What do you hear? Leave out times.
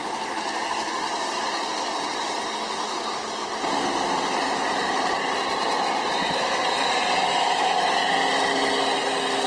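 Large-scale garden-railway model trains running on outdoor track: a steady whir of small electric motors and wheels on the rails.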